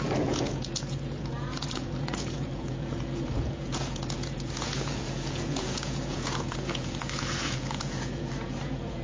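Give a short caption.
Eating sounds from sticky rice and larb picked up and eaten by hand: scattered small clicks and plastic-bag crinkles from a bag of sato beans being handled. A steady low hum runs underneath.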